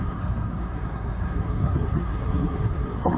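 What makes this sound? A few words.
tractor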